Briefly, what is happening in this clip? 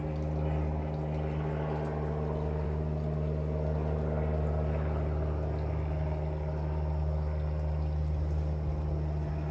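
Steady low machine hum, like a motor running, with a light hiss above it.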